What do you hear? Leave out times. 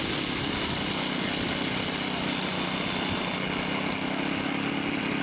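Large radio-controlled model Spitfire's engine running steadily in flight, its pitch drifting up and down as the plane moves about the sky, with a few abrupt jumps in level.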